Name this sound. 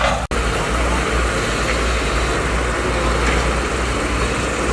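excavator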